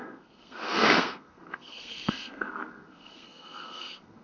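A person breathing close to the microphone: a breath out about a second in, then quieter breaths through the nose every couple of seconds.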